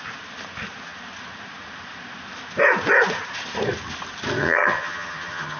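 Dogs play-fighting, one barking: two quick barks about two and a half seconds in and another about four and a half seconds in.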